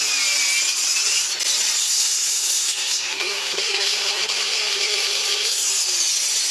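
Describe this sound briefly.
Benchtop table saw running and cutting pine boards, a steady, loud whine and rush of the blade through the wood, its pitch sagging and recovering a few times as the cuts load it.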